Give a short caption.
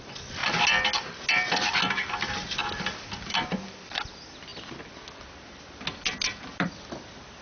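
Ratchet wrench clicking in short runs, with metallic clinks of tools on steel, as the four mounting bolts of a new rear wheel hub bearing are tightened.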